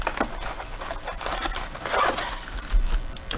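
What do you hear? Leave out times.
A trading-card hobby box being opened by hand and its foil card packs taken out: irregular tearing, crinkling and small clicks and rustles of cardboard and wrapper.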